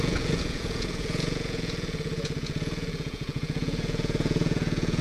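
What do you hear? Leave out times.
KTM sport bike's single-cylinder engine running at low speed as the motorcycle rolls slowly along.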